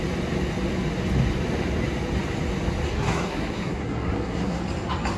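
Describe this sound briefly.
City street ambience: a steady low rumble of passing vehicles.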